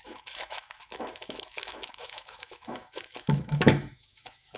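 Plastic seasoning sachet crinkling as it is snipped open with scissors and squeezed out, a rapid run of small crackles, with a louder bump about three and a half seconds in.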